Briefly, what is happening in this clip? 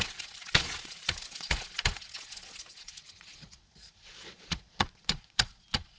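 Hand work on a bushcraft shelter: repeated sharp cracks and knocks over a rustling of dry brush.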